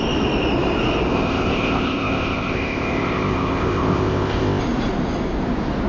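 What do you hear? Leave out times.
A 1964 Budd R-32 subway train arriving at the station.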